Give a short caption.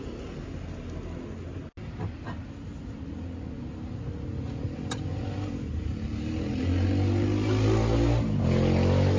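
Street traffic rumbling steadily.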